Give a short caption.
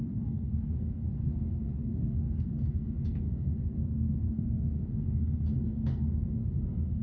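Cabin noise inside a Shinkansen bullet train running at speed: a steady low rumble.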